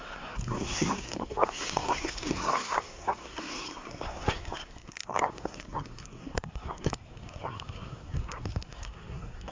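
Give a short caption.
A canoe being paddled on a lake.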